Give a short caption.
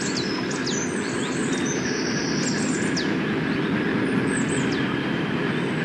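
Diesel engine of a motor cargo barge running steadily and slowly growing louder as it approaches.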